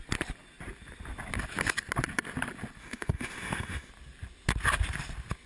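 Handling noise of a GoPro camera being held and fiddled with up close: irregular knocks, taps and rubbing on the housing, with two sharp louder knocks, one about halfway and one near the end.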